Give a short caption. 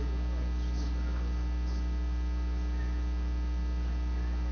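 Steady, faint electrical mains hum, a low buzz with a stack of even overtones that does not change.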